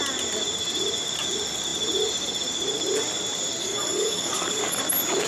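Night ambience: insects trilling steadily at a high pitch, with short, low, rising calls repeating about twice a second.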